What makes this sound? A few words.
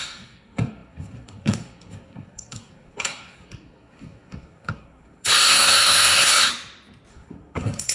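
cordless drill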